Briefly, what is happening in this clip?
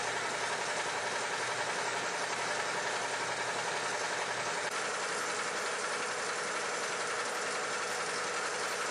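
Urschel Model J slicer-dicer with a 5 hp motor, running steadily with a loud, even mechanical hum and whir.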